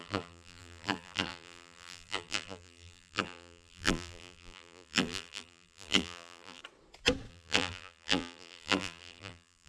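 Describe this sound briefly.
Blade chopping bamboo.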